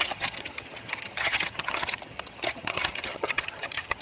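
Plastic fishing-bait packet crinkling as it is handled and opened, many short sharp crackles at irregular intervals.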